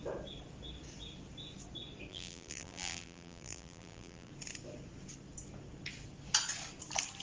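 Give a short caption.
Knife knocking sharply on a wooden chopping board as a tomato is sliced, in separate strokes with a few clustered ones.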